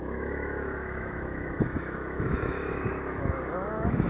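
Motor scooter engine running steadily while riding, with several sharp thumps in the second half as it goes over a rough, muddy dirt track.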